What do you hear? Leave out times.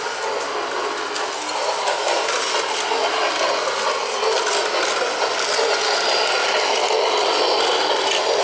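New Bright Holiday Express toy train running on its track: a steady mechanical whir from its motor with a fine clicking rattle of the wheels on the track.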